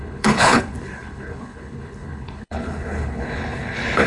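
Metal spoon stirring soup in an aluminium pot, with one brief scrape about half a second in; otherwise faint, with a quiet steady hiss in the second half.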